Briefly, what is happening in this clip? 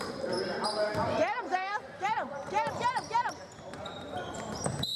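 A basketball dribbled and bouncing on a hardwood gym floor during a youth game, under continual shouting from players and spectators, all echoing in a large hall.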